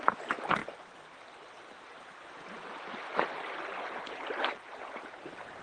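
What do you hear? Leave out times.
A shallow river running steadily over gravel, with sharp knocks of river stones set down against each other on the gravel.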